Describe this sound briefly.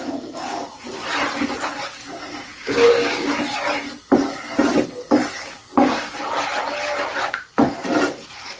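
Wooden spoon stirring and scraping flour roasting in ghee around a steel frying pan, with irregular knocks of the spoon against the pan.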